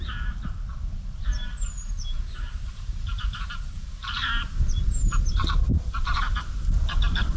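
Geese honking in flight, a run of short repeated calls that grow louder over the last few seconds, with a single thump about five and a half seconds in.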